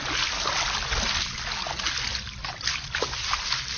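Hands splashing and sloshing in shallow muddy water, a dense run of short splashes, as they grope through the mud for fish.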